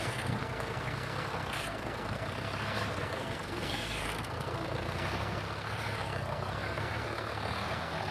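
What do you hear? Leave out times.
Diesel engine of heavy earthmoving machinery running steadily.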